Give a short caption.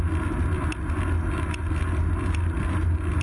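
Steady, loud, deep rumble of wind and road vibration picked up by a GoPro Hero 2 in its housing, mounted on a moving bicycle's seat post.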